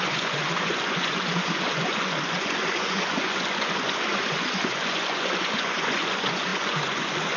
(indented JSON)
{
  "title": "River Lowther - Water gurgling in shallow river",
  "date": "2021-08-30 14:33:00",
  "latitude": "54.55",
  "longitude": "-2.74",
  "altitude": "179",
  "timezone": "Europe/London"
}